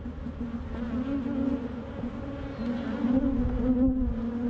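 Honey bees buzzing around an opened hive as a frame is held out for inspection: a steady, dense hum that wavers slightly in pitch.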